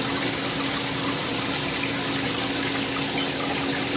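Steady rush of water circulating through a saltwater aquarium, with a faint steady pump hum under it.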